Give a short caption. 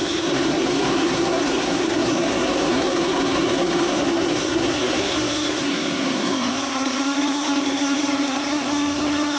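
DJI Phantom 2 quadcopter's brushless motors and propellers, heard through the onboard camera's microphone: a loud, steady buzzing hum.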